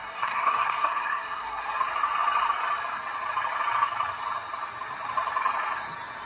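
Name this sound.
model locomotive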